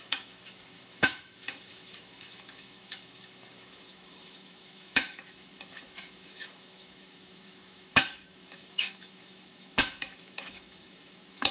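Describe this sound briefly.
A serrated knife chopping sausages on a stone countertop.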